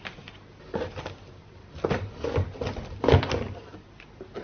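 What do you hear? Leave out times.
A cardboard shipping box being handled and unpacked by hand.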